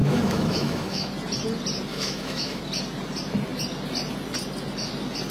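Scattered applause dying away, then a small bird chirping over and over, about three short high chirps a second.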